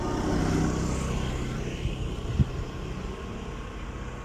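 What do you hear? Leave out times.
Diesel-hauled ballast train running away into the distance.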